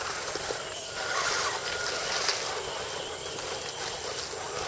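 Electric motor and gears of a 1/10-scale RC crawler whining faintly as it climbs a dirt rut, over a steady hiss.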